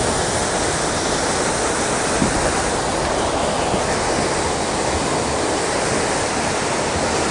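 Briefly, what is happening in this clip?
A storm-swollen river in flood, muddy brown water rushing and churning over rocks in a steady, unbroken noise.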